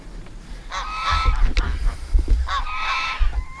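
Domestic geese honking: two drawn-out calls, one about a second in and another near three seconds.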